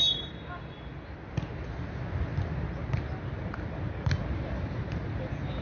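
A few sharp smacks of hands and forearms striking a beach volleyball, the loudest about four seconds in.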